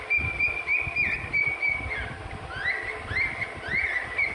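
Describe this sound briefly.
Cockatiel singing.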